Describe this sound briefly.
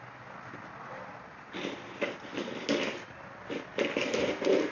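Irregular knocks, clicks and scrapes of a plastic treat cup on a hardwood floor as a Border Collie puppy works at it to get the food out.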